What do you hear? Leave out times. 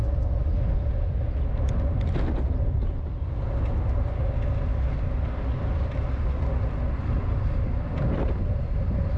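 Wind and road noise from a bicycle ride picked up by a GoPro action camera: a steady low rumble with a constant hum, broken by a few brief knocks.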